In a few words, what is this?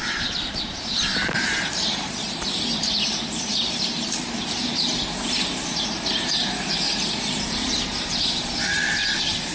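crow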